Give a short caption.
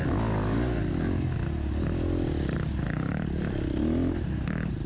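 Off-road dirt bike engine revving up and down again and again as the throttle is worked, with clattering and scraping knocks over rough ground.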